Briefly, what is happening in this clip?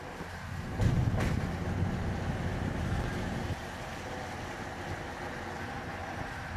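Steady road noise from a moving car: a low rumble of tyres and engine.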